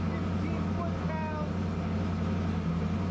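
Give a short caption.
A loud, steady low mechanical drone that holds its pitch without revving, with faint voices in the background.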